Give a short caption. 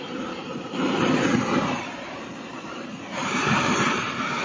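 Handheld butane torch on a gas canister burning steadily as its flame is played over the inside of a wooden beehive box, scorching out wax moth larvae and eggs.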